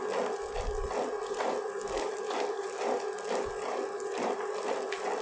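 Butterfly Rhino Plus tabletop wet grinder running, its cylindrical stones turning in the steel drum through rice batter: a steady hum with a regular churning pulse about four times a second.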